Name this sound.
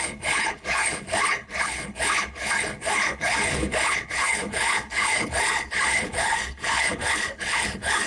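hacksaw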